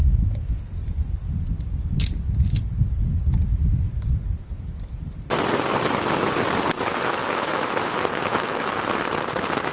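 A low rumble with a few sharp snaps. About five and a half seconds in it switches suddenly to heavy rain drumming steadily on a tent.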